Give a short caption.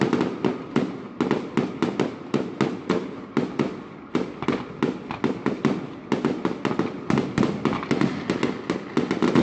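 Fireworks display.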